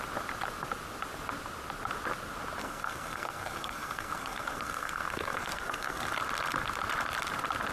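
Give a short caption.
Raindrops ticking irregularly on a waterproof camera case over a steady, muffled hiss from riding a bicycle on wet streets.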